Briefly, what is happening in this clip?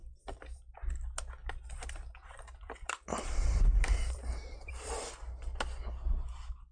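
Metal pry tool working under a laptop's screen bezel as it is prised up off its double-sided adhesive tape: an irregular run of small clicks and ticks.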